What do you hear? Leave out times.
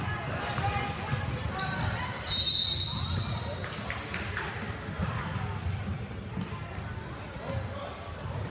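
Basketball game in a gymnasium: a ball bouncing on the hardwood floor and players' voices and calls, echoing in the large hall.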